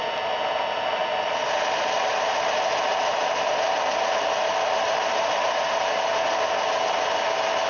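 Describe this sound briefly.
Micro lathe running steadily with a whirring motor while it turns down the outside of a small model-engine piston.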